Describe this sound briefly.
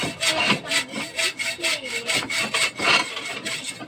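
Hacksaw cutting through steel reinforcing bar with quick, steady back-and-forth strokes, the blade rasping on the metal.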